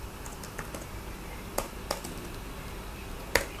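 A handful of separate keystrokes on a computer keyboard, sharp clicks spaced out with pauses between them.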